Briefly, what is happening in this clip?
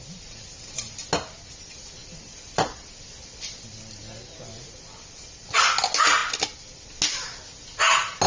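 A dog barking several times, mostly short barks in pairs, with a few sharp clicks or knocks in between.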